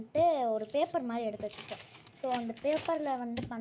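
A woman speaking, with a short rustle of paper about two seconds in and a single sharp knock on the table near the end.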